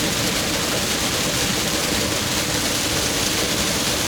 Sound effects > Natural elements and explosions
250629 Albi pontvieux waterfall - MKE600
Subject : Water output falling into the river. Next to the "Pont vieux". Date YMD : 2025 June 29 Sunday Morning (07h30-08h30) Location : Albi 81000 Tarn Occitanie France. Sennheiser MKE600 with stock windcover P48, no filter. Weather : Sunny no wind/cloud. Processing : Trimmed in Audacity. Notes : There’s “Pause Guitare” being installed. So you may hear construction work in the background. Tips : With the handheld nature of it all. You may want to add a HPF even if only 30-40hz.
2025, 81000, Albi, City, Early-morning, falling, France, Hypercardioid, June, man-made, MKE600, Morning, Occitanie, Outdoor, Shotgun-mic, Sunday, Tarn, urbain, water, water-fall